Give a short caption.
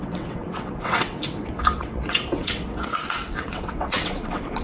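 A person biting and chewing chicken feet in spicy gravy.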